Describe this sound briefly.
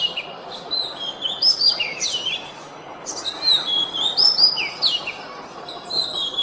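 Oriental magpie-robin (kacer) singing.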